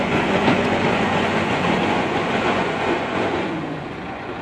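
Backhoe loader's diesel engine running under load while it drives forward with its front bucket pushing soil; the level eases off about three and a half seconds in.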